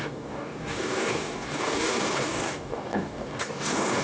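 Instant ramyeon noodles being slurped, a rushing slurp lasting about two seconds, followed by a few light clicks near the end.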